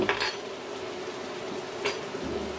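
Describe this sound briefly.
A metal spoon clinking sharply against a glass jar of spaghetti sauce several times, over the steady sizzle of sausage and tomato sauce simmering in a skillet.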